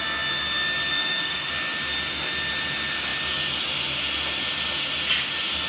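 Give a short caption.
Table saw running steadily while a walnut board is pushed through the blade with a push stick.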